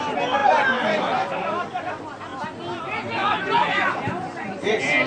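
Overlapping, indistinct voices calling out and chattering around a football ground as play goes on, with no clear words.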